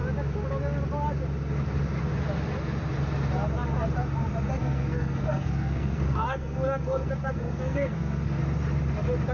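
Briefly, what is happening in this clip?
Truck diesel engine running steadily under load while driving, heard from inside the cab as a constant low drone, with people talking and laughing over it.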